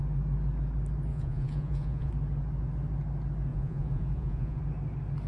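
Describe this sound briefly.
A steady low mechanical hum, like a running motor nearby, with a few faint clicks as the pistol is handled.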